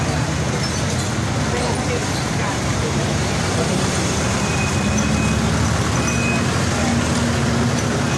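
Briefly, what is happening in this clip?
Busy street traffic: motorcycles, cars and jeepneys running and passing close by.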